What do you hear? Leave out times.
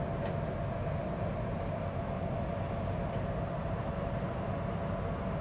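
Steady running of engines and machinery with a constant hum, at a forklift-and-truck loading site.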